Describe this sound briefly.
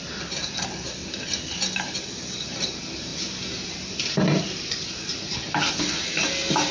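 Chopped ginger and garlic sizzling faintly in oil in a nonstick pan.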